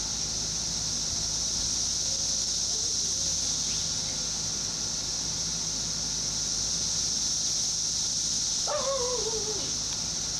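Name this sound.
cicadas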